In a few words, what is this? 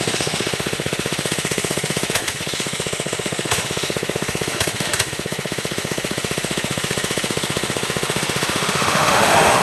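mini bike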